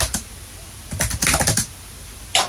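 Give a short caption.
Laptop keyboard typing in quick bursts of keystrokes with short pauses between them.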